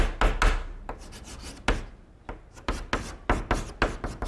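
Chalk writing on a blackboard: a quick run of sharp taps and short scratches as characters are written, a few strokes a second, with a short pause partway through.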